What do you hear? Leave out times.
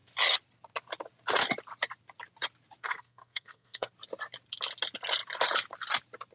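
A cardboard Topps Finest mini box being opened and the foil trading-card packs inside handled.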